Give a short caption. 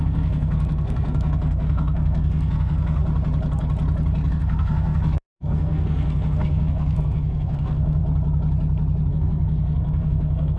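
A charter fishing boat's engine running with a steady low drone.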